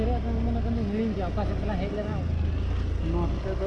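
Steady low rumble of wind and road noise from riding a motorbike, with a person talking over it.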